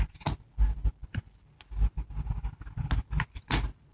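Tarot cards being flipped over one by one onto a pile: short papery slides and light slaps of card on card, with a sharp snap near the end as the loudest sound.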